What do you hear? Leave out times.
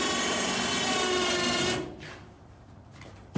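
Electric winch motor on a truck-mounted crane whining steadily as it hoists a wooden desk.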